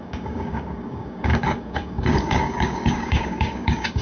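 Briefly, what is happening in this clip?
Hands fitting together the plastic parts of a 3D-printed brushless motor, the rotor going into the stator and the top cap pressed on.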